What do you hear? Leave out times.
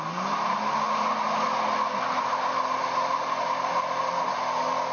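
Jeep Cherokee XJ doing a burnout.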